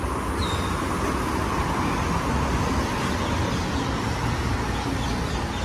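Steady road traffic noise, an even rush of passing cars with a low rumble.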